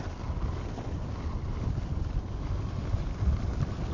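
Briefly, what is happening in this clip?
Wind rushing over the microphone, building steadily as the skier gains speed running straight down a groomed piste, with the skis hissing on the snow.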